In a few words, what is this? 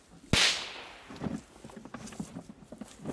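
firecracker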